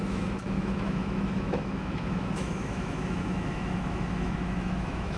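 Steady drone of heavy machinery with a strong low hum, which fades out near the end.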